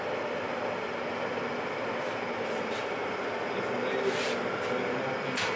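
Köpings verkstad UF10 milling machine running steadily, its motor and spindle drive giving an even mechanical hum. A few faint clicks come in the middle.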